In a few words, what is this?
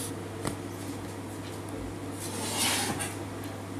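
kitten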